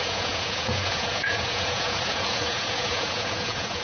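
Mutton curry frying in an aluminium kadai, a steady sizzle with two small ticks about a second and one and a half seconds in.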